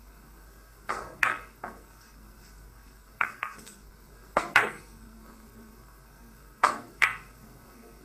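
A shot on a carom billiard table: the cue striking the cue ball, then the ivory-hard balls clicking against one another as they travel. About ten sharp clicks, mostly in close pairs a few seconds apart, with a single click near the end.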